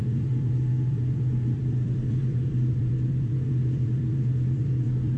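Steady cabin drone inside a Boeing 787-9 on the ground, a loud, even, low hum with no change.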